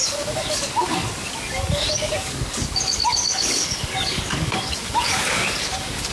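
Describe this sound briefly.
Outdoor birdsong ambience.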